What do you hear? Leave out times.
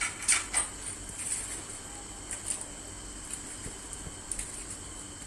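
A metal knife clicking and scraping against aluminium foil.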